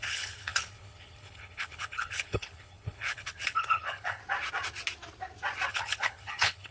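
Kitchen knife slicing raw breadfruit thinly on a wooden chopping board: a run of short crunching cuts and knocks of the blade on the board, with the loudest, sharpest knock near the end.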